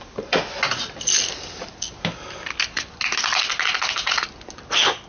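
Small metal hand tools being worked on a socket: scattered clicks and taps, a quick run of rapid clicking, then one sharp metal clink about five seconds in.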